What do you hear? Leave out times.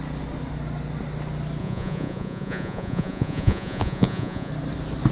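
A steady low mechanical hum like a motor or engine running, with several sharp knocks.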